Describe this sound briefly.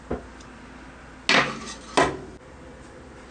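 A small toaster oven being loaded: a metal baking tray rattles as it slides onto the rack.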